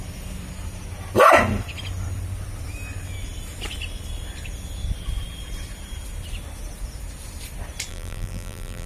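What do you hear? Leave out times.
A dog barking at a snake.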